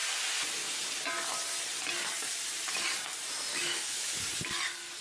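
Strips of pork liver and lung sizzling in a hot wok as light soy sauce is poured in and hisses on the hot metal, while a metal spatula stirs and tosses them, with a few short scrapes and clinks against the wok.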